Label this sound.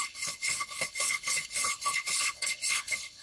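knife scraping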